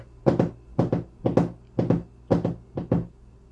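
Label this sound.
knocking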